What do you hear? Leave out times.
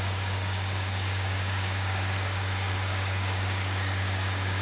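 A steady, unchanging low mechanical hum, like a motor or engine running at constant speed, over a steady hiss.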